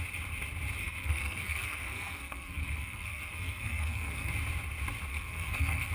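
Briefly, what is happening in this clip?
Motorcycle riding steadily on a gravel road.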